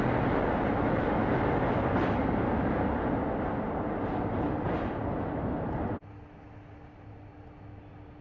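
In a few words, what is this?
diesel locomotive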